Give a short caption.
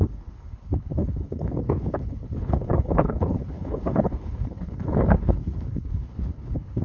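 Wind buffeting the microphone in irregular gusts: a low rumble with crackling, over a faint, steady high hiss.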